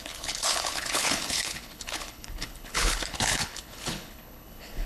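Foil wrappers of Panini Prizm football card packs crinkling as packs are torn open and the cards handled, in two bursts: one about a second in and another about three seconds in.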